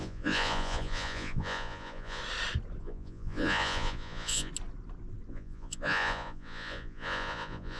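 A man breathing hard in loud, hissy gasps and exhales, about one a second, out of breath from fighting a large fish on rod and reel. A couple of short sharp clicks come just past halfway.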